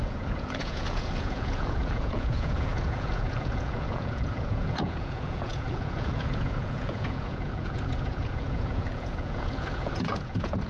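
Steady low rumble aboard a small fishing boat at sea, with a sharp click about halfway through and a cluster of clicks and knocks near the end. The sound cuts out for an instant just before the end.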